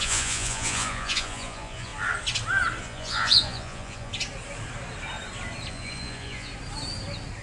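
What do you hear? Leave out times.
Male house sparrow chirping.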